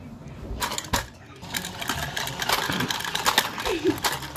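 Motorized dog coin bank's small mechanism, starting about one and a half seconds in after a couple of single clicks, and then running with a fast clicking clatter.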